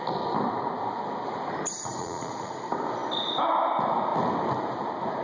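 Wallyball being played in an enclosed, echoing racquetball court. There are sharp ball hits, the clearest about one and a half seconds in, over a steady din of players moving on the hardwood floor.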